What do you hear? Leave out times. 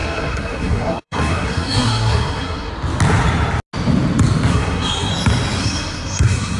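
A basketball dribbled on a hardwood gym floor, bouncing repeatedly, with sneakers squeaking sharply as the players cut and move. The sound drops out abruptly several times.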